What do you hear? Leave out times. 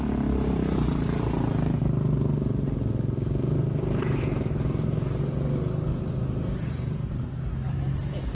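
Steady low drone of a Timor sedan's engine and tyres heard from inside the cabin while it drives slowly in traffic.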